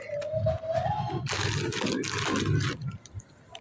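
Clear plastic clothing bags crinkling and rustling as they are handled, loudest about one and a half seconds in and dying away near the end.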